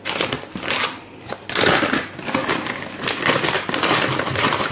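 Plastic packet of crushed M&M's crinkling as it is handled and tipped over a mixing bowl. A few scattered crackles at first, then denser and louder crinkling from about two seconds in.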